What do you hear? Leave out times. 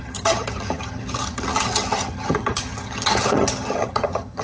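Cardboard packaging rustling and plastic parts clicking as laser tag units and their straps are pulled out of a cardboard box insert: irregular handling noise with a few sharper knocks.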